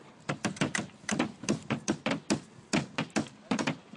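Two hammers driving roofing nails through underlayment and a metal edge strip into the roof deck. The strikes come as a quick, uneven run of sharp knocks, about four a second, with the two hammers' blows overlapping.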